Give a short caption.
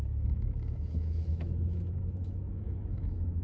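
Car engine and tyre noise heard from inside the cabin.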